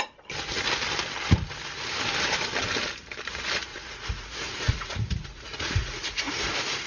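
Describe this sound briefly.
Tap water running and splashing into a plastic basin in a stainless steel sink while cucumbers are scrubbed with coarse salt and rinsed by hand.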